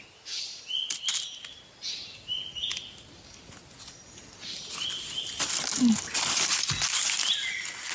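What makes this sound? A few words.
leaf rustling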